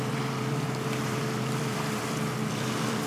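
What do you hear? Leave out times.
1972 Ramsay Rebel ski boat running at speed on the water, its engine a steady low drone.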